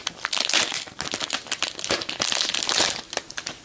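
Thin clear plastic sleeve crinkling and crackling as a card in a hard plastic holder is worked out of it by hand. The crackling is dense and uneven and stops about three and a half seconds in.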